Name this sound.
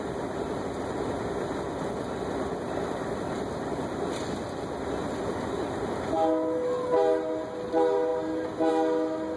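train horn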